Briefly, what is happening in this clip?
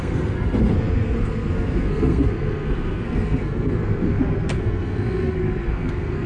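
Tobu Skytree Line commuter train running, heard from inside the front car behind the driver's cab: a steady rumble of wheels on rail, with faint tones sliding under it and scattered short clicks and knocks.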